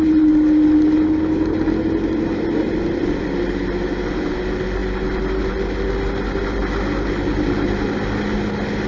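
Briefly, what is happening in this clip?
Honda Forza 300 scooter's single-cylinder engine running at road speed, heard from on board with wind noise; its drone rises and falls gently with the throttle.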